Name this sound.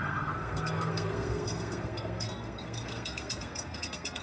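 police car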